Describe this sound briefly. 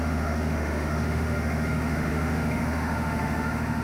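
Same Galaxy 170 tractor's diesel engine running steadily under load while it pulls a plough through the soil.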